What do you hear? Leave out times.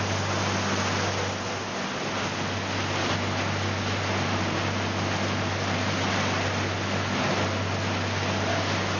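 Tour boat under way: a steady, low engine drone with wind and water rushing past the hull.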